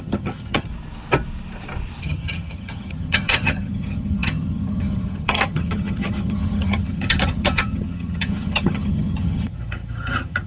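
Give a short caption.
Irregular metallic clicks, clinks and knocks from hands working a drive belt onto the cast-iron flywheel, axle and pulley of a treadle sewing machine base.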